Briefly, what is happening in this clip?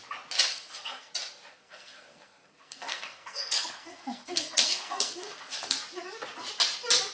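Two dogs play-fighting.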